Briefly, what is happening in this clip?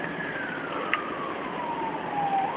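A faint siren wailing, its pitch rising and falling slowly: one long rise and fall.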